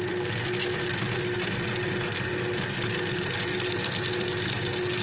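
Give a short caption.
Motor-driven meat grinder running steadily, its belt pulley spinning with a constant hum that holds one pitch throughout.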